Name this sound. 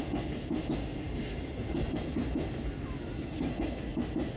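freight train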